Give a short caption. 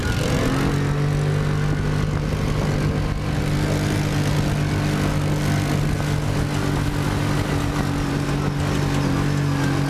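Dune buggy engine running under load, heard from a camera on the buggy's roll cage, with steady wind and driving noise.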